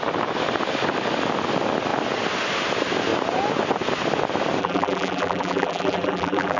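Steady rushing roar of a waterfall plunging into a gorge, mixed with wind buffeting the microphone.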